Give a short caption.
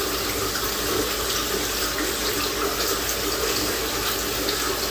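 Aquarium filtration running: a steady rush and trickle of moving water with a low steady hum underneath.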